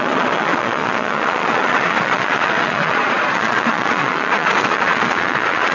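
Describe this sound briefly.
Miniature railway train running, heard from a passenger carriage: a steady rumble and clatter of the wheels on the narrow-gauge track.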